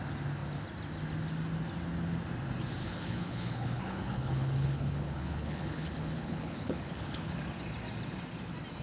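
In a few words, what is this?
vehicle engine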